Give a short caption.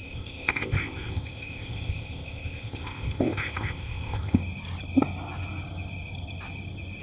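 Insects chirping steadily.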